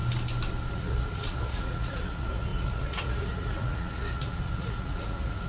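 Computer keyboard and mouse clicking in irregular, scattered clicks, over a steady low electrical hum and a thin steady high whine.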